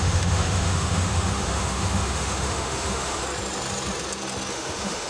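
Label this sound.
truck engine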